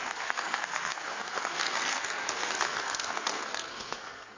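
Large audience applauding, dying away near the end.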